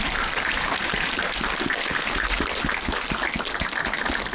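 Applause: many people clapping, a dense, steady patter of hand claps.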